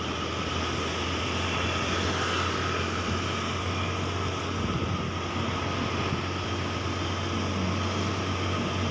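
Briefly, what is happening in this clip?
Motorcycle riding along a road: the engine running steadily under wind and road noise.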